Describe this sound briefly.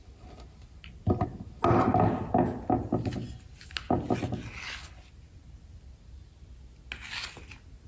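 Close-miked breaking and crumbling of a soft, moist cookie in the fingers. There are several crumbly, tearing breaks.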